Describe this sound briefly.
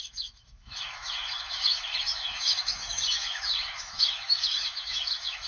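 Dense birdsong.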